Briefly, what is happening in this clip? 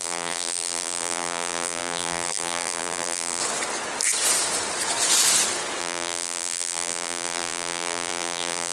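Scissors snipping through basil stems: a few sharp clicks, with soft rustling of the leafy stems between cuts.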